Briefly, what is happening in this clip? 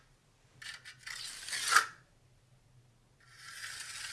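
Steel hand trowel scraping over wet concrete in a boat's fish-hold sump, about eight separate smoothing strokes with short pauses between them.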